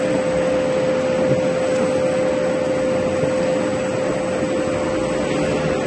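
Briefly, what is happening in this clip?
Vacuum pump running steadily with one constant humming tone, drawing the air out of a container of carrots being vacuum-treated for pickling.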